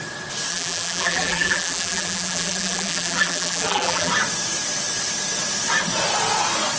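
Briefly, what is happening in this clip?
Datron M8Cube CNC milling machine: a steady hiss, with short whirs rising and falling in pitch as the axes traverse.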